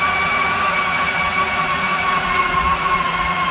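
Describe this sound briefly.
Zipline trolley pulleys running along the steel cable.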